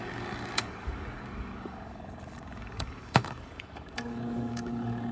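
Spin basket of a compact twin-tub portable washing machine spinning with a steady mechanical whir and two sharp clicks. A little past three and a half seconds in, a steady electric motor hum sets in.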